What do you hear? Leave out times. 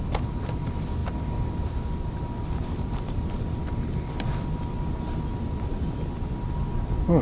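A man drawing on a corn cob pipe.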